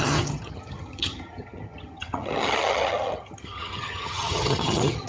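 A man slurping hand-rolled wide noodles and then sucking the chili-vinegar broth from the rim of a steel bowl. A short loud slurp at the start, then two longer slurps of a second or more each.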